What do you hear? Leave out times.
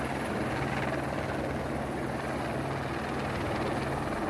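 Helicopter hovering overhead with an underslung load on a long line.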